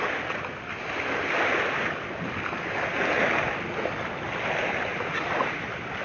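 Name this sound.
waves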